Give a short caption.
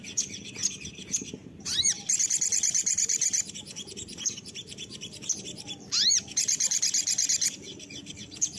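Male olive-backed sunbird (sogon) singing.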